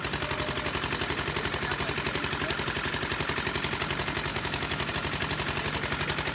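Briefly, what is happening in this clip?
A boat engine running steadily: a rapid, even chugging over a steady low hum.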